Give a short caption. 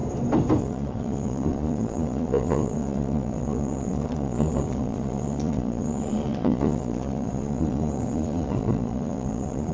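JR Kyushu 783 series electric train running at speed, heard from inside the leading car.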